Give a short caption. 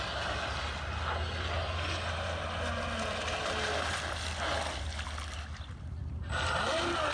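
Pro Boat Stiletto 29 RC catamaran running on the water, its brushless motor whining with a hiss of spray.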